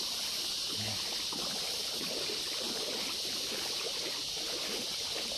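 Water trickling and lapping in small irregular splashes, over a steady high-pitched drone of insects.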